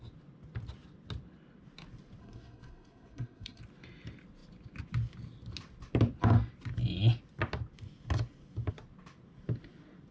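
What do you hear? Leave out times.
Small plastic and metal parts of a partly disassembled hot glue gun being handled on a desk: scattered light clicks and knocks.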